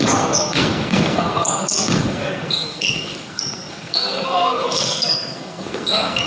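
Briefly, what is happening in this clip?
Basketball bouncing on a hardwood gym floor during play, with repeated short knocks, and players' shouts echoing in a large hall.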